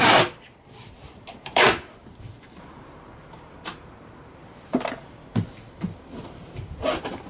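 Thick gaffer tape pulled off the roll in two loud rips, about a second and a half apart, followed by several lighter knocks and rustles of hands working on the taped cardboard box.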